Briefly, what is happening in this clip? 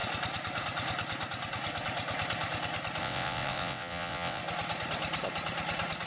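Two-wheel hand tractor's diesel engine running steadily while tilling a flooded rice paddy.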